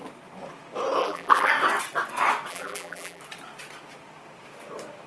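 A young puppy giving a few short, rough barks between about a half and two and a half seconds in, with faint light clicks from its claws on the tile floor.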